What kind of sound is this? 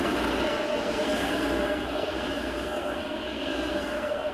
Sound effects > Vehicles
Tram00075360TramPassingBy
city, field-recording, tram, tramway, transportation, vehicle, winter